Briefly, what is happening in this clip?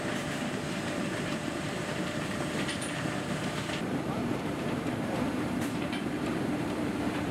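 Grimme potato harvesting and sorting machinery running: conveyors and rollers carrying potatoes, with a steady machine hum whose pitch changes abruptly several times.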